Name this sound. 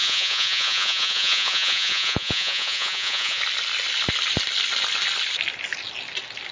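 frying food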